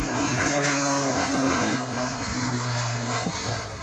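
Single-engine crop-spraying airplane flying past, its propeller engine drone falling steadily in pitch as it goes by, then easing off slightly near the end.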